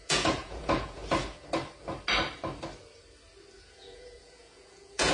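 Metal utensil clinking and scraping against a stainless steel frying pan as fettuccine is twirled and lifted out for plating: a quick run of clanks in the first three seconds, then a louder knock near the end.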